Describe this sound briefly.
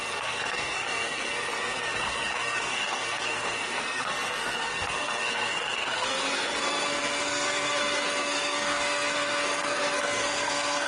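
Electric hand mixer whipping instant coffee, sugar and hot water in a ceramic bowl: a steady motor whine with the beaters churning the liquid.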